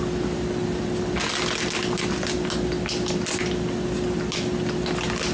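Plastic candy bag crinkling as it is handled: a cluster of crackles about a second in, then a few scattered ones, over a faint steady hum.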